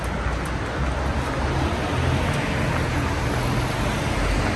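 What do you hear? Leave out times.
Street traffic noise: cars driving past on a city road.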